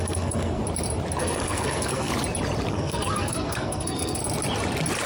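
Steady rush of water from river rapids, with a brief louder sound near the end.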